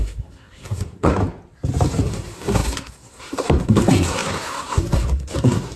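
Cardboard boxes being handled and a box flap pulled open: a run of irregular cardboard rustles, scrapes and thumps.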